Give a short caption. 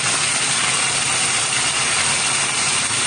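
Stuffed squid frying in hot oil in a pan, a steady sizzle.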